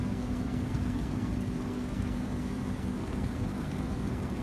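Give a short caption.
Water trickling and splashing down a stacked-stone fountain wall into its basin, steady throughout, with a steady low hum underneath.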